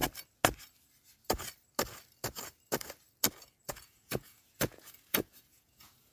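A metal digging bar jabbing into dry, stony soil to dig out a wild yam tuber: about fourteen sharp strikes, roughly two a second, stopping about five seconds in.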